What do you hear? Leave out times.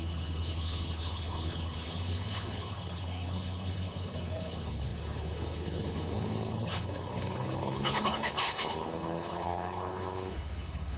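Heavy diesel truck and car engines running as traffic creeps through a steep hairpin bend.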